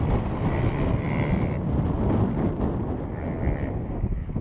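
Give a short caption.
Enduro motorcycles running on a dirt course.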